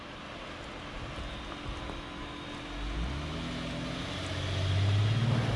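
Ram ProMaster van's engine revving as the stuck van tries to drive out of snowy mud onto traction boards under its front wheels. The engine note rises about halfway through, is loudest near the end, then drops away.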